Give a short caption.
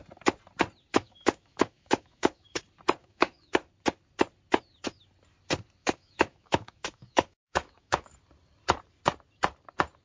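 Machete chopping fresh cassava roots into slices against a wooden block.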